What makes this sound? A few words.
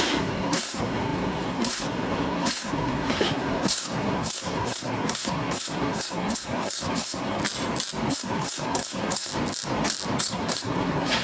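metal parts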